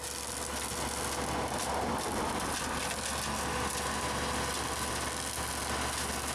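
Tractor-mounted hedge-cutter flail head spinning and shredding hedge branches, with many sharp cracks of splintering wood over the steady running of a Fendt tractor's engine. The sound fades in over the first half second.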